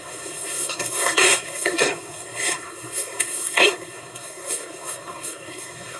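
Ube bread dough being handled on a ceramic plate: soft rubbing and handling, with three sharp knocks of the plate and dough striking down, two close together about a second in and one more about three and a half seconds in.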